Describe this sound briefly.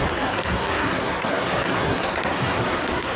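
Steady wind noise on the microphone, with faint scattered ticks and scrapes of a knife cutting and breaking a piece off a compressed cedar-sawdust firestarter cake.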